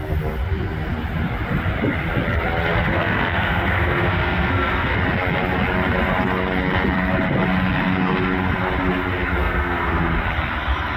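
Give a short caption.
Boeing 737-700's CFM56-7B turbofan engines during the landing rollout.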